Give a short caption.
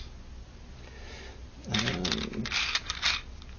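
An inexpensive drill-press chuck's sleeve being twisted by hand, giving irregular sharp metallic clicks and short rasps in clusters as the jaws run in and out. The mechanism is still a little gritchy.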